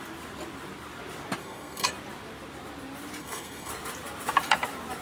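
Stacked wooden serving trays knocking against each other as they are lifted and put back on a shelf: a couple of single clacks, then a louder cluster of three or four near the end.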